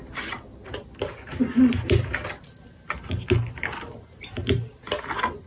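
Wax crayons being picked up and set down on paper over a tabletop: a scattered series of light taps and clicks, some with a soft thud.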